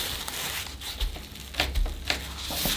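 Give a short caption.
Gloved hands squeezing and kneading crumbly butter shortbread dough in a wooden bowl and pressing it into a ball: thin plastic gloves crinkle and the dough crumbs rustle and rub, with irregular soft taps and pats.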